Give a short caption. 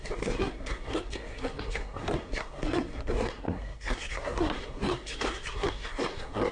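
Close-up crunching and chewing of large ice chunks coated in matcha and milk powder, bitten off in big mouthfuls. A fast, continuous run of crisp cracks and crunches.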